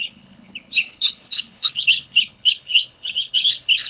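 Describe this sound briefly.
A group of ducklings peeping.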